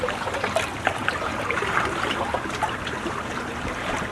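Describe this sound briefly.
Water splashing and trickling as sprint-canoe paddles work the water, with scattered sharper splashes at irregular moments.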